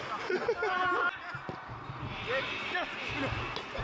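Men's voices calling out, then a single sharp thud near the end of a football being kicked.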